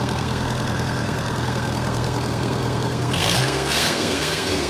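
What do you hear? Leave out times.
Deutz F4L1011 four-cylinder diesel engine running on a stand during its run-in, its speed changing in steps several times.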